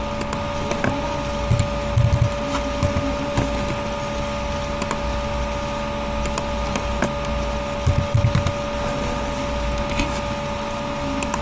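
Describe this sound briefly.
Scattered computer keyboard and mouse clicks, including text being typed, over a steady hum, with a few soft low thumps.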